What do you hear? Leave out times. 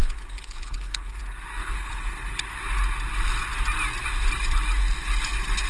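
Downhill mountain bike descending a dirt trail: heavy wind rumble on the bike-mounted camera's microphone with tyre noise and rattle, the loudness rising and falling with the ground, and a few sharper knocks from bumps.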